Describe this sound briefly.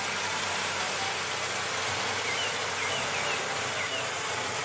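Farm tractor engine running steadily under load while pulling a plough, a constant low hum under a heavy hiss of noise.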